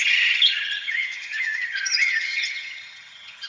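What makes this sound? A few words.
birds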